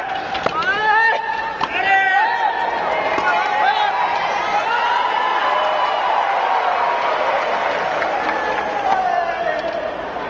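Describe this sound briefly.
Wheelchair tennis rally.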